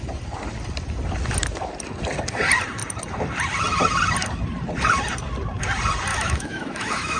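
Water lapping against a fishing boat's hull with a low rumble of wind, and from about one and a half seconds in, scattered clicks and handling noise from a spinning reel being worked.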